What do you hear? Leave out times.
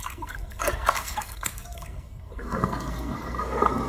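Water splashing in a bathroom sink as hands scoop and pour it over a baby monkey being bathed.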